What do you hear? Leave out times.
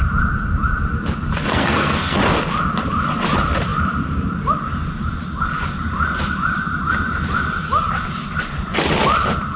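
Rainforest insects holding steady high-pitched drones, with runs of quick, repeated chirping calls that come and go, and scattered rustles and knocks from someone working at a tent.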